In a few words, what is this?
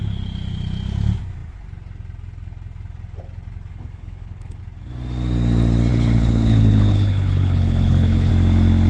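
truck engine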